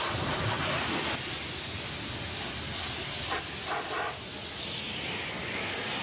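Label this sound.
pressure washer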